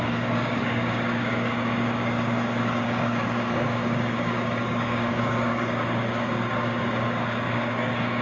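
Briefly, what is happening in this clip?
Restored antique Royal #5 gas-fired peanut roaster running with its burner lit: a steady mechanical hum and rumble that does not change.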